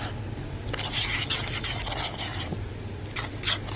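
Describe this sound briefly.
Plastic spoon stirring and scraping a thick slime mixture in a plastic bowl, with irregular clicks and scrapes, as borax activator is mixed in and the mixture turns into slime.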